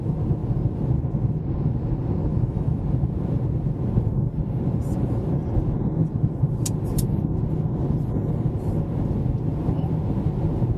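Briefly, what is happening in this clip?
Car driving along the road: a steady, even noise of tyres and engine, low-pitched and unchanging.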